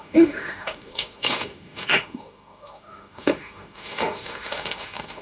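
Scattered short crinkles and clicks of candy wrappers being handled, the sharpest about two seconds in, with softer rustling near the end.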